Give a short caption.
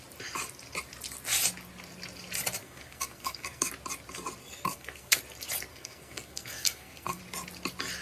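A person slurping and chewing spicy Samyang instant noodles in thick sauce. The sound is a run of short, irregular wet slurps and mouth smacks.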